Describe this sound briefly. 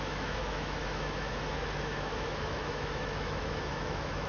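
Automatic car wash's drying blowers running: a steady, even rush of air with a faint hum under it.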